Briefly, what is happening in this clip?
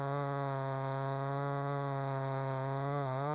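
45 cc two-stroke chainsaw (MTX 4540, full-chisel chain) cutting through a birch log at full throttle, its pitch dipping now and then under load.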